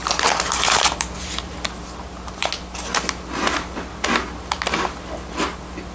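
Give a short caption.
Plastic wrapper of a Bisco strawberry cream sandwich biscuit pack crinkling and tearing as it is handled and torn open by hand.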